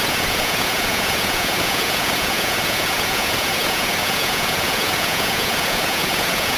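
Steady hiss with a faint, constant high whine and no bird calls: the self-noise of a gum-pack-sized miniature video recorder's built-in microphone.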